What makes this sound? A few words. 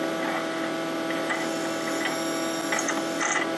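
television set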